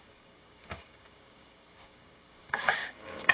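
A butter knife clinking and scraping against a ceramic butter dish: a quick cluster of sharp clinks about three seconds in, after a single soft knock about a second in.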